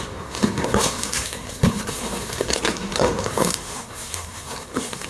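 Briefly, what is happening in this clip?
Hands handling a satchel and crinkling its paper packing, with rustling throughout and a few sharp clicks and knocks.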